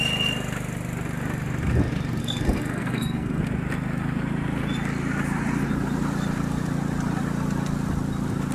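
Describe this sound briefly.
Miniature ride-on park train running along its track, heard from aboard one of its cars. A steady low drone and rattle carry through.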